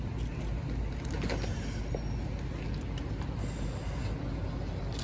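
A car fully involved in fire, burning steadily with a low rumble and scattered sharp crackles and pops.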